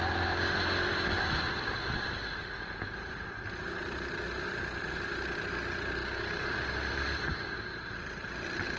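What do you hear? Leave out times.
Racing kart engine heard from onboard at full race pace.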